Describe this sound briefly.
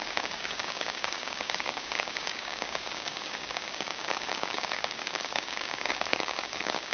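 Steady rain pattering, with many small scattered drop ticks.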